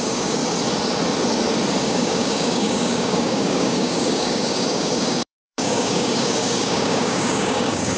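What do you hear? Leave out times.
Bell Boeing V-22 Osprey tiltrotor's rotors and turboshaft engines running, a steady loud hum with hiss, broken by three brief dead-silent gaps.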